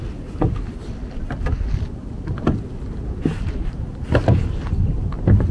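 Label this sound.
footsteps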